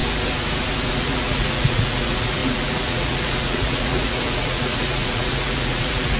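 Steady hiss and static of an old tape recording, with a faint low hum under it and a couple of faint soft knocks about one and a half seconds in.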